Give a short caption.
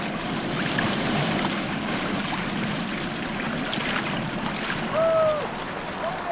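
Tidal water washing and rushing over mudflats as the flood tide comes into the river estuary: a steady wash of moving water.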